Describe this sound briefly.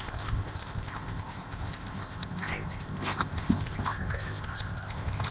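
Dogs wading in a shallow plastic kiddie pool: faint water sloshing with scattered small knocks of paws on the plastic.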